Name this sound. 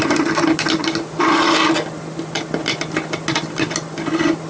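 plastic toy pieces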